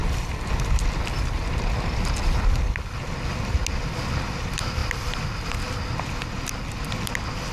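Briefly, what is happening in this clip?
Kiteboard skimming over choppy water, heard from a camera on the kite's control bar: a steady rumble of wind buffeting and water rush.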